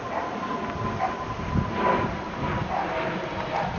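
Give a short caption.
Outdoor rumble of wind on the microphone over a faint, steady distant engine drone that sags slightly in pitch.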